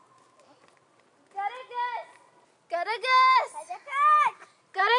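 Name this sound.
human voice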